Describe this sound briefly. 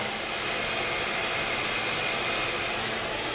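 A handheld pistol-grip blower gun blows a steady rush of air.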